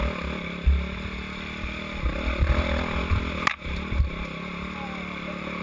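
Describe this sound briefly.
Dirt bike engine running at speed, rising and falling with the throttle, heard from a helmet-mounted camera with wind buffeting the microphone. A few sharp knocks from the bike hitting bumps and roots.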